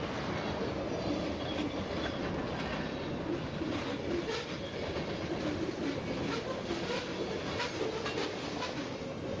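Freight train of tank cars and covered hoppers rolling past at speed: a steady rumble of steel wheels on rail, with the clickety-clack of wheels over rail joints.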